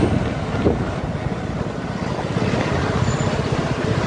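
Motorbike engine running while riding in traffic, with wind buffeting the microphone in a steady low rumble.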